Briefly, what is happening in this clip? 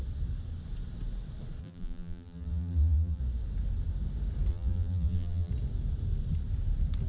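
Low rumble of a car's engine and tyres heard from inside the cabin while driving slowly.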